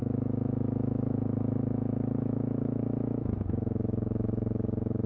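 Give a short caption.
1988 Honda NX650 Dominator's single-cylinder engine running under way, its pitch rising and easing slightly.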